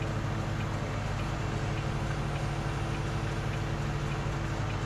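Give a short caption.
Volvo FE 320 truck's six-cylinder diesel engine running steadily while it powers the Hiab loader crane's hydraulics, heard from inside the cab.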